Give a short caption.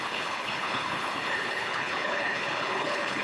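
Ol49 steam locomotive and its passenger carriages rolling slowly over station tracks, with a steady rumble and clatter.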